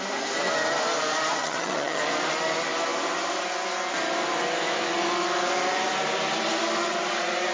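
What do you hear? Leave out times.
A pack of two-stroke racing kart engines on track, several engines overlapping, their pitch rising and falling as the karts accelerate and pass.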